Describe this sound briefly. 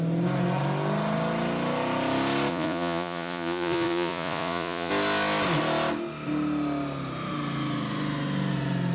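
A 2013 Chrysler 300 SRT8's 6.4-litre 392 Hemi V8, breathing through an SLP Loudmouth cat-back exhaust, makes a wide-open-throttle pull on a chassis dyno.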